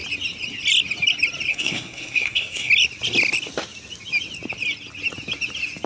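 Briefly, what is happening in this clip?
A large flock of domestic chicks peeping continuously, many high chirps overlapping into a dense chorus.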